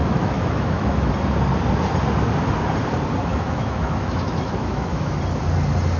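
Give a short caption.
Steady road traffic noise, with the low hum of vehicle engines swelling and fading as they pass.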